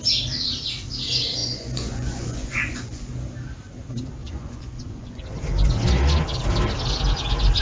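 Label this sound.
bird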